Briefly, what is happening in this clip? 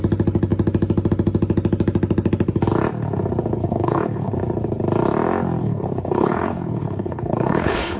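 Small motorcycle engine idling steadily.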